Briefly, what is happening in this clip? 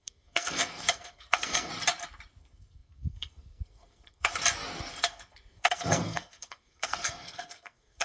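Stihl strimmer's two-stroke engine being pull-started: about seven quick tugs on the recoil cord, each a short whirring rasp, and the engine does not catch.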